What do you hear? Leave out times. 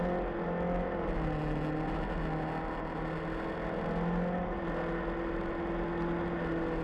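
BMW 318i rally car's four-cylinder engine running hard at high revs, heard from inside the cabin.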